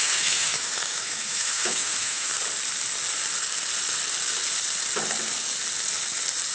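Thin chicken breast fillets sizzling steadily as they sear in hot oil in a stainless steel frying pan, while a metal spatula turns them and touches the pan a couple of times, about 1.5 and 4.5 seconds in.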